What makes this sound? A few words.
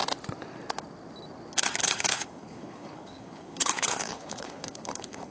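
camera shutter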